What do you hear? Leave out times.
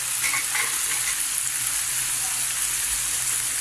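Chopped tomatoes and browned onions sizzling in hot oil in a frying pan, with a spatula now and then scraping and knocking against the pan as they are stirred.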